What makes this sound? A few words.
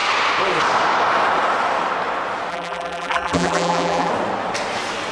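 hockey game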